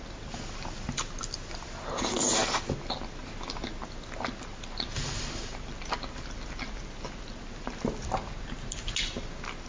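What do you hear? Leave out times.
Close-miked eating sounds of soft ricotta ravioli in tomato sauce being chewed, with scattered short clicks and wet mouth noises.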